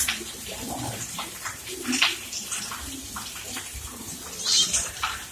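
Two tabby cats wrestling on a plastic-bristle doormat: irregular scratching and scuffling of claws and bodies on the mat. A louder, higher rasp comes about five seconds in.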